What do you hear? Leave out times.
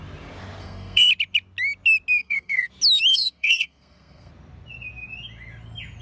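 Orange-headed thrush singing in loud bursts of rapid, sharply sweeping whistled notes, with softer warbled phrases in the pauses between them. A low rumble runs underneath.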